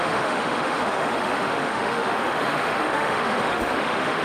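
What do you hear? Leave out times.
Ocean surf breaking and washing up a sandy beach: a steady, even rush of waves.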